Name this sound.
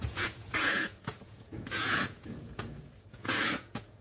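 cellophane wrap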